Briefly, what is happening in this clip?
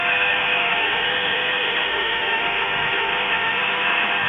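Steady electrical hum of several pitched tones from the oxyhydrogen (HHO) torch rig.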